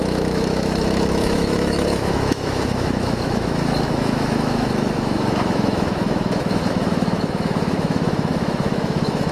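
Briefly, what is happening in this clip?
Go-kart engine running at speed.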